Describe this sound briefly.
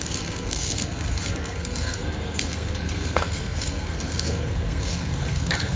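Small metal ladle stirring greens in a miniature clay pot, a soft rustling and squishing with a few light clicks of ladle against clay, over a steady low rumble.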